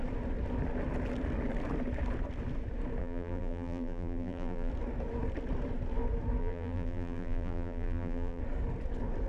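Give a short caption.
Mountain bike rolling steadily over a dirt track: a continuous drone of tyres on the dirt, with a steady hum in it, and wind rumbling on the microphone.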